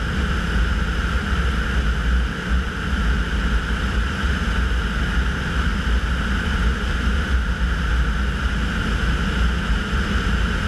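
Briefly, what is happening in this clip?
Tanarg air trike's engine and pusher propeller running steadily in cruise flight, with wind rushing over the microphone.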